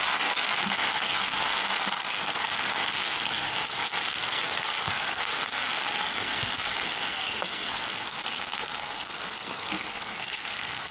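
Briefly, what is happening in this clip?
Food sizzling in a hot pan over an open fire, a steady frying hiss.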